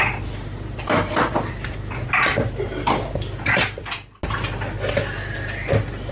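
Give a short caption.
A spoon knocking and scraping against a plastic mixing bowl as butter and sugar are creamed together, giving a string of irregular clunks and clinks.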